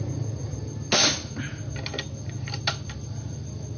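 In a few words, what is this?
air rifle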